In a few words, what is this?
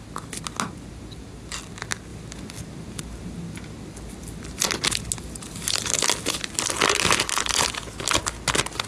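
plastic bag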